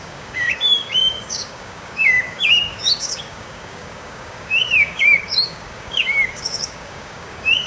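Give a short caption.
Birdsong: a steady run of short, sharp chirps in quick clusters, with the odd brief higher trill, over a steady background noise.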